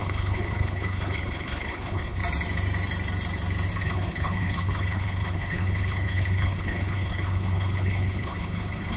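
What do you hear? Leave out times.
1929 Ford Model A pickup's four-cylinder flathead engine idling steadily.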